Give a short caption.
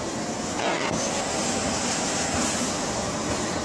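Large format inkjet printer running as it prints, a steady mechanical noise from the carriage and paper feed.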